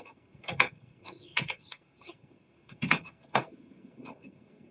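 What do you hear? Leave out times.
Irregular clicks of a computer keyboard and mouse, several in quick pairs.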